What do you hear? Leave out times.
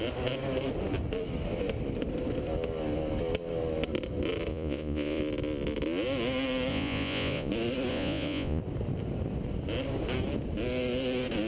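Honda dirt bike engine heard from the rider's helmet, revving hard and easing off over and over.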